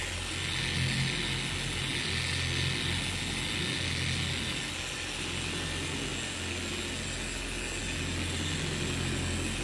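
Bauer 7.5-amp, 6-inch long-throw random-orbit polisher running steadily on speed setting 3 with a steady hum, its foam polishing pad working polish over a car's painted hood.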